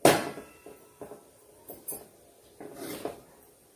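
Short rustles and scrapes of a damp cotton cloth being peeled and lifted off a steel idli plate with steamed idiyappam on it. The loudest comes a little after the start, with a few smaller ones around one, two and three seconds in.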